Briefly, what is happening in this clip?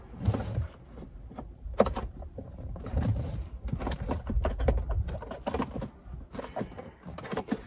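Irregular clicks, knocks and light rattles of hands and a small tool working on plastic and metal parts behind a VW Transporter T5's glovebox, fitting a new heater blower resistor and its small bolt.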